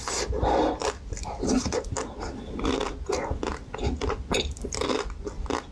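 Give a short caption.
Close-miked crunching, biting and chewing of a frozen ice-cream bar, with its hard outer layer cracking into pieces in the mouth. The crisp bites and chews come thick and irregular.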